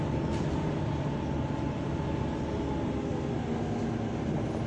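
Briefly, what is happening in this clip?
MAZ 203 city bus's engine and drivetrain heard from inside the passenger cabin while under way: a steady whine made of several tones over a low rumble.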